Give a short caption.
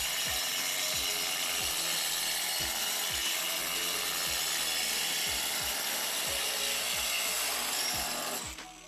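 DeWalt angle grinder spinning a 5-inch vacuum-brazed diamond hole saw, cutting dry through porcelain tile with a steady, harsh grinding noise.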